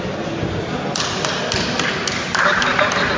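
Hand clapping: sharp claps about three a second, starting about a second in, over a murmur of voices.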